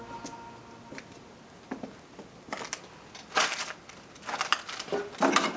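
Irregular scuffing footsteps and rustles, with a few louder steps in the second half.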